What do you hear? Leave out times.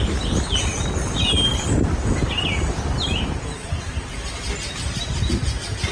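Outdoor ambience of small birds chirping in many short calls over a low rumble.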